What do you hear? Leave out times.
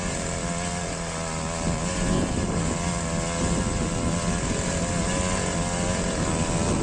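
Small engine of a walk-behind power weeder running steadily while it tills between crop rows.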